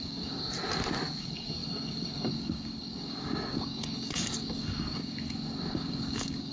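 A steady, high insect trill carries on throughout, with scattered small clicks and taps from handling a bass and working a small crankbait free of its mouth; the sharpest clicks come a little past halfway.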